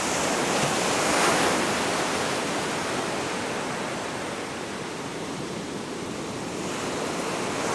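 Ocean surf breaking and washing up the beach, a steady rush of waves that swells a little about a second in.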